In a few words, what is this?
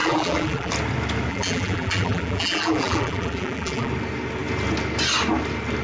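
stirring spoon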